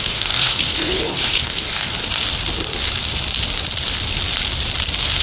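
Wood fire crackling, with frequent small irregular pops over a steady hiss.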